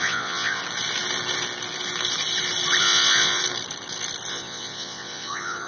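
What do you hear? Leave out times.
Bug zapper's high-voltage grid arcing through an insect stuck between its wires, the bug burning.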